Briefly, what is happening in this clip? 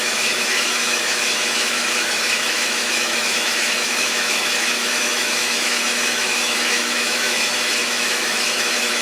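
Iroster600 home coffee roaster running: the steady whir of its motor and fan with a constant hum, unchanging throughout.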